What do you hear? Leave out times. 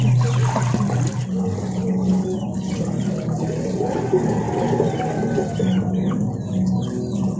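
Water running from an outdoor tap into a metal basin, splashing as fish pieces are rinsed in a stainless steel colander.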